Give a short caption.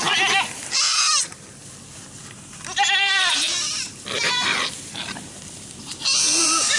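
A nanny goat and her young kids bleating: about eight short, quavering calls.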